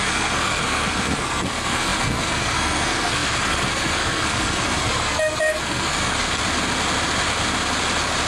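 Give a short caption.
Miniature railway locomotive's diesel engine running steadily as the train travels along the track.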